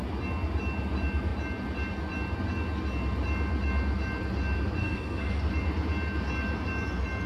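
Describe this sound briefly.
Diesel locomotives of a loaded coal train rumbling low and steady as the train approaches.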